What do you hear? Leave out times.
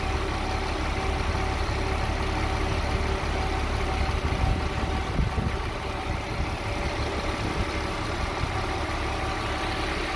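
Diesel engine of a 1999 Kenworth single-axle grain truck idling steadily while the hydraulic hoist lowers the grain box.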